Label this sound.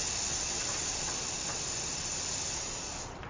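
hiss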